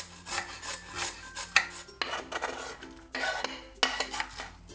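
Raw potato being grated on a flat metal hand grater: a quick run of uneven rasping strokes.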